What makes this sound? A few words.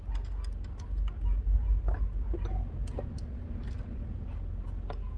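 ratchet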